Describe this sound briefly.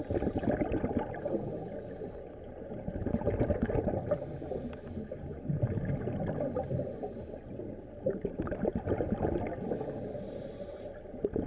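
Scuba regulator breathing heard underwater.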